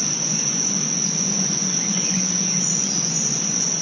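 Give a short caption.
Insects trilling, a steady high-pitched tone.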